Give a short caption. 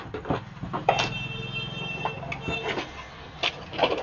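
Irregular clicks, knocks and rattles of a mixer grinder's motor and plastic body being worked loose by hand.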